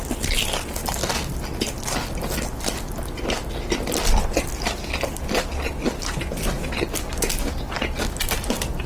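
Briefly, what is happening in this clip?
Close-miked chewing with many fine wet clicks.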